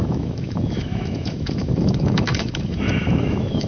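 Wind rumbling steadily on the microphone, with a few light knocks and clicks while a fish is being landed by hand, and a short high-pitched sound about two and a half seconds in.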